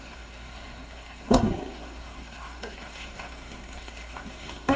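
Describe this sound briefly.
Marinated chicken pieces sizzling in a hot wok as they are turned with metal tongs.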